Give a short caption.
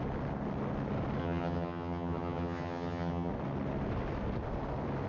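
Airbus AS350 B3 Esquilo helicopter running: a steady din of turbine and rotor.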